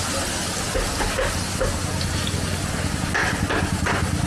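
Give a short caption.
Minced garlic deep-frying in a wok of hot oil, a steady sizzle, with sharp clicks and knocks of a metal wire skimmer against the wok as the fried garlic is scooped out.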